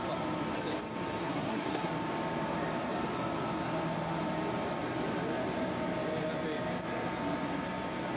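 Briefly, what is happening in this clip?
Steady ice-arena background noise: a constant rush with a faint held hum tone, indistinct voices, and scattered brief high ticks and scrapes.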